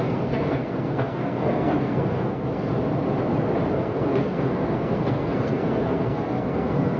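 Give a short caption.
R32 New York City subway train running through a tunnel and into a station: a steady rumble of steel wheels on rail with clicking over the rail joints.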